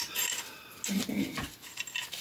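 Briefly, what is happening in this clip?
Steel parts of an M1 carbine clicking, clinking and scraping in irregular handling noises as the bolt is worked back into the receiver. It is a fiddly fit that is not going in.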